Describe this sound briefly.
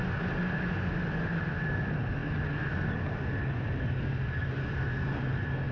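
Ski-Doo snowmobile running steadily at trail speed.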